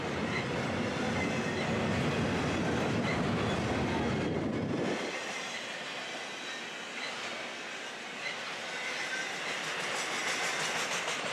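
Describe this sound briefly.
Double-stack intermodal container cars rolling past: a steady rumble and clatter of steel wheels on rail, with a faint high wheel squeal.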